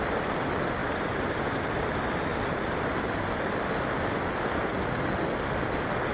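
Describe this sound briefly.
Easystar 2 RC model aircraft in flight, heard from its onboard camera: a steady rush of air noise with a thin high whine that wavers slightly in pitch.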